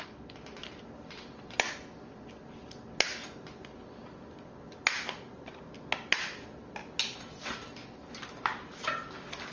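Scissors snipping through plastic zip ties: sharp single snaps a second or two apart, then quicker, smaller clicks and rustling as the cut ties and foam packing blocks are pulled off the bike frame.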